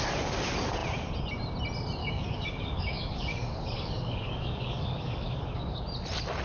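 Wild birds calling: a busy run of short whistled chirps and trills that starts about a second in and stops shortly before the end.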